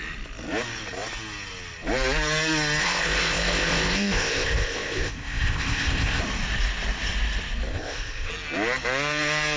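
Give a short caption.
Motocross dirt bike engine under hard riding, its pitch repeatedly climbing as it revs up through the gears and dropping back off the throttle, with a constant low rumble of wind buffeting the bike-mounted microphone.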